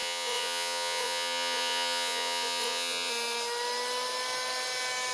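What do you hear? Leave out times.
Makita 1900B 3-inch electric hand power planer spinning up and running with a steady high whine as it planes passes across a rough-sawn wooden block.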